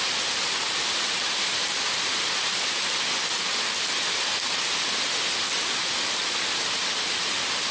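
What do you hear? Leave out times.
Heavy thunderstorm rain falling steadily, an even hiss.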